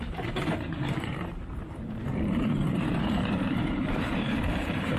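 Hard wheels of a rolling suitcase rattling over asphalt as it is pulled along. The rattle starts about two seconds in.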